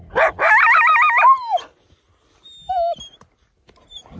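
A dog whining: one long loud whine that warbles up and down several times and then falls away, followed about a second later by a shorter, fainter high whine.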